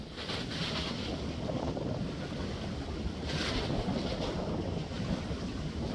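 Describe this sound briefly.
Minehunter ORP Kormoran passing close under way, with a steady low rumble from the ship, repeated rushing splashes of its wake and the waves, and wind buffeting the microphone.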